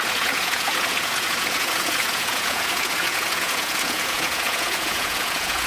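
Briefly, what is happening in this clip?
Steady splashing rush of water: creek water from the supply pipe gushing into and out of an open, uncovered filter bucket.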